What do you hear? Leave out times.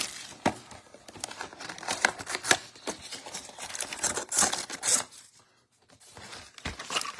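A cardboard box of trading-card packs being torn open by hand: tearing cardboard, crinkling packaging and light tapping and scraping.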